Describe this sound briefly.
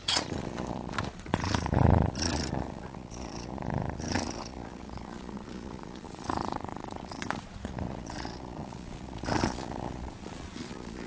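British shorthair kitten purring steadily while it dozes.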